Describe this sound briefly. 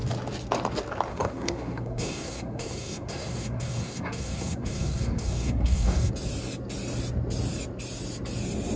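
Aerosol spray paint can spraying in long steady hisses, laying down a first coat of paint.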